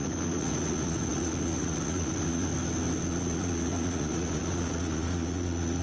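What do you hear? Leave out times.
Cabin noise of a DHC-8 Q400 turboprop airliner in flight: the steady drone of its propellers and engines heard from inside the cabin.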